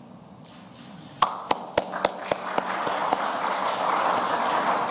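Audience applause: a few loud single claps close by, about four a second, start about one and a half seconds in, then many hands join and the applause swells.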